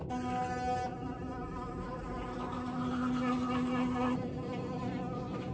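Electric sonic toothbrush running with a steady buzz. Its tone dulls a little about half a second in, and it switches off about four seconds in.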